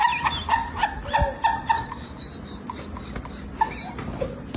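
Short bursts of laughter trailing off over the first two seconds, then scattered light clicks and scuffles of a small dog playing on a tile floor.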